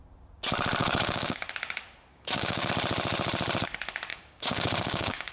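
Tokyo Marui MP5SD NGRS electric airsoft gun firing on full auto: three rapid bursts of shots, the middle one the longest, each trailing off in a few quieter clicks.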